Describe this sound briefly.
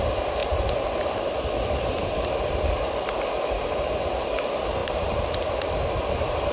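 Diced onion, capsicum and green chillies frying in oil in a pan, a steady sizzle, with a few faint clicks.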